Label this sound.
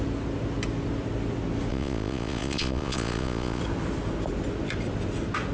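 scraper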